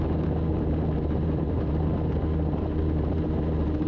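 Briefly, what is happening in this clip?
Outboard motor of a flats skiff running steadily at cruising speed, a constant drone with wind and water noise over it.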